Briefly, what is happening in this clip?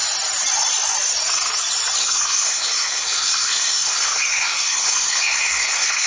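Steady, high-pitched insect chorus.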